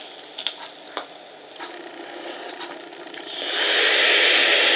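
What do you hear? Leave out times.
Two long drags on a rebuildable dripping atomiser (Troll) firing at 60 watts on a 0.33 ohm coil: a steady hiss of air drawn through the deck with the coil sizzling.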